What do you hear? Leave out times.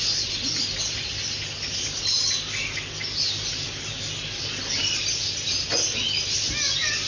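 Many small birds chirping together in a dense, high-pitched chorus, with a few sharp clicks and a low steady hum underneath.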